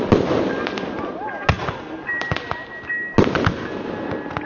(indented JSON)
{
  "title": "Rte de L’Izoard, Arvieux, France - Arvieux en Queyras - Feu d'artifice du 14 juillet",
  "date": "2001-07-14 22:30:00",
  "description": "Arvieux en Queyras\nFeu d'artifice du 14 juillet\nAmbiance",
  "latitude": "44.77",
  "longitude": "6.74",
  "altitude": "1581",
  "timezone": "Europe/Paris"
}